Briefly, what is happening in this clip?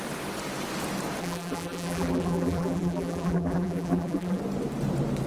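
Heavy rain falling steadily, with low rumbles of thunder.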